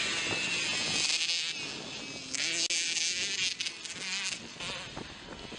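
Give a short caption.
Small engines of mini motocross bikes revving hard, the pitch climbing and falling repeatedly as the riders accelerate and shift.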